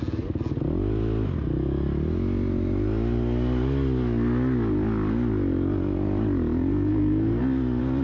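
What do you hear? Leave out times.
A 2022 Gas Gas EX250F's single-cylinder four-stroke engine being ridden hard, its pitch rising and falling over and over as the throttle is worked.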